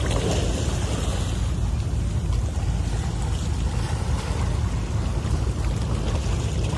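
Steady low rumble with wind and water noise on board a moving boat crossing a harbour.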